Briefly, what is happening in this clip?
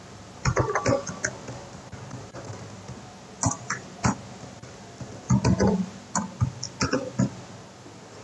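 Computer keyboard being typed on: faint clicking keystrokes in short, irregular bursts with pauses between.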